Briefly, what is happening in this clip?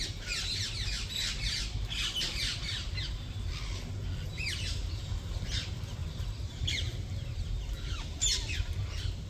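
A flock of green parakeets squawking: many short, shrill, overlapping calls that come in busy bursts and lulls, over a low steady rumble.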